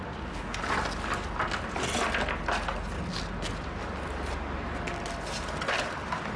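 Boots stepping over charred rubble and broken boards, with irregular crunches and cracks of debris underfoot over a low steady hum.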